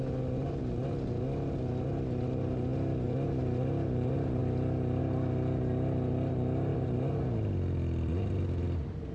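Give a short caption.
On-board sound of a micro sprint car's engine running at a steady pitch.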